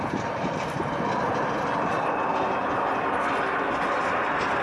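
Steady jet engine noise from airliners taxiing on the apron, with a faint high whine, growing a little louder about one and a half seconds in.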